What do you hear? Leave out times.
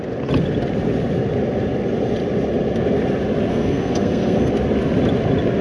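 Vehicle driving on a dirt road, heard from inside the cab: steady engine and tyre rumble.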